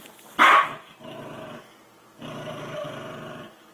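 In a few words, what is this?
dog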